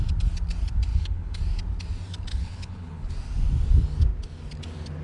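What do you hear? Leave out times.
Aerosol spray-paint can hissing in repeated short bursts as black paint is sprayed through a cardboard stencil onto an intercooler.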